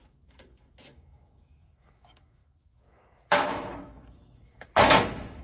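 Two sharp clanks about a second and a half apart, each ringing and dying away over most of a second, after a few faint clicks: metal parts and tools being handled during the sheave work.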